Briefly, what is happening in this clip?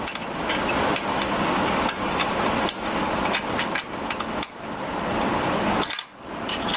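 Clicking, tapping and scraping of metal parts as the Incra router fence and its positioner are adjusted and fastened by hand: many sharp clicks over a continuous rasping noise, with two short pauses.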